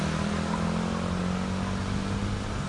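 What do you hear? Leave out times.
Floodwater running across a road, with vehicles driving through it: a steady rush of water, with the hiss of tyres through the water and engine noise swelling and fading as they approach. A vehicle engine hum grows louder in the later part as a minibus draws near.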